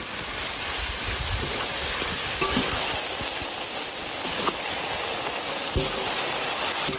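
Eggplant chunks tipped into hot oil in a large wok, sizzling with a steady hiss while a metal spatula stirs and scrapes them through chilies and minced pork.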